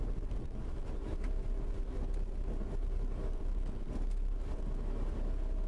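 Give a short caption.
Steady engine and tyre rumble of a motor vehicle driving along a snow-covered road, heard from inside the vehicle, with a faint steady hum over the top.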